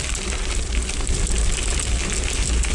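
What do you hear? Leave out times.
Hardtail mountain bike rolling over a dirt and gravel track: tyres crunching, with many small clicks and rattles, over a steady low rumble.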